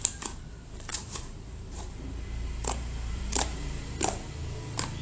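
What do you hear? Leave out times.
Thick white shampoo slime being kneaded and pressed by hand, giving off irregular sharp clicks and pops as the sticky slime pulls away from the fingers and table, over a low rumble of handling.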